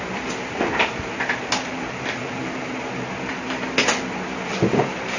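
Karavision KP9800 karaoke DVD player starting up. Its disc drive makes a series of short clicks and mechanical whirs as it closes and loads, over a steady low hum.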